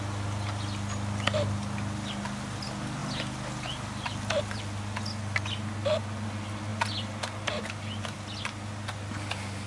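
Border collie puppy licking and smacking her lips on a mouthful of peanut butter, an irregular string of short wet clicks. A steady low hum runs underneath.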